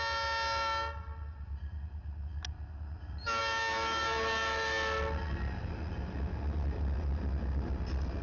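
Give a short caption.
Diesel freight locomotive's air horn sounding two blasts.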